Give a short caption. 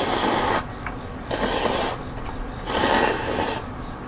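A person slurping instant cup ramen broth and noodles from a bowl, four separate slurps.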